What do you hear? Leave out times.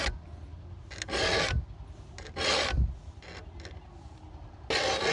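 A saw file rasping across the teeth of a hand saw, sharpening them.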